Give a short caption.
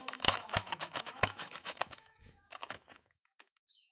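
Clear plastic blister packaging being pried apart and torn by hand, crackling and crinkling.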